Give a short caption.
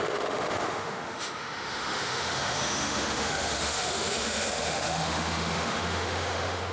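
Two Scania V8 trucks drive past one after the other. Each engine grows louder as it comes close and fades as it goes away, and the pitch drops as the first truck passes. A few short sharp clicks sound along the way.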